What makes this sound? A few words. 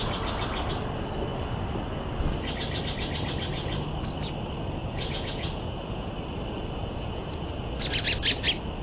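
songbird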